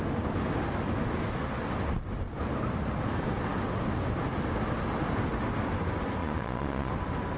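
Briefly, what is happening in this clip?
Hurricane-force wind blowing steadily and loudly, buffeting the microphone, with small swells as gusts come through.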